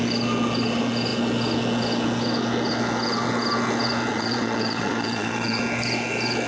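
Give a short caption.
Aeroponic bucket cloner running: the submersible pump hums steadily while the 360-degree spinner sprayer mists water around the inside of the bucket.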